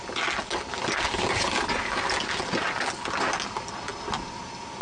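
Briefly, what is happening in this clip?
Scattered light metallic clicks and rattles of a handgun being handled.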